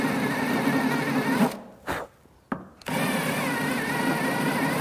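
Electric drill boring a hole into a cast bronze traveler end fitting, running with a steady whine. It stops a little under two seconds in, gives two short blips, then runs steadily again for about two seconds and stops.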